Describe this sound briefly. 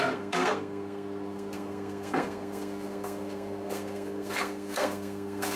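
Kitchen clatter as things are put away: irregular knocks and bumps of objects set down and cupboards and drawers handled. Underneath runs the steady hum of a countertop hot-air fryer that is still cooking.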